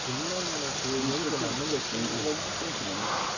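Steady rush of a mountain stream, with faint voices talking underneath.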